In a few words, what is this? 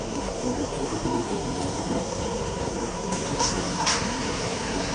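trolleybus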